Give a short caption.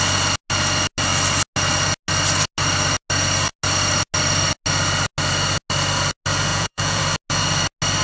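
Heavy truck engine running steadily, with a constant low hum and a steady whine, as from a fire engine running its pump.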